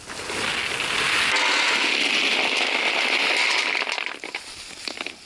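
In-shell walnuts pouring out of a sack into a plastic basin: a dense rattling clatter of nuts hitting one another that builds about half a second in, holds for a couple of seconds, then thins out to a few scattered clicks.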